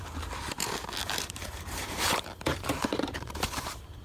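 Plastic parts bags and cardboard parts boxes rustling and crinkling as a hand rummages through a toolbox drawer, with a few sharp knocks and clicks about halfway through.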